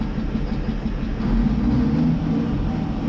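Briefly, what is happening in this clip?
Mack big-rig diesel engine running as the truck pulls in, with a rough, uneven beat from a miss on cylinder number five, which is starved of fuel by a loose EPU injector pipe.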